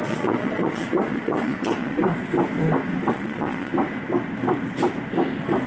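Pulsed-wave Doppler audio of a fetal heartbeat from a Voluson P8 ultrasound machine: a steady, rapid, regular run of whooshing beats, about three a second, from a fetus of about 10 weeks.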